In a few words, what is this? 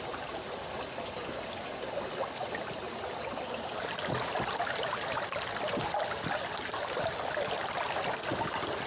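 stream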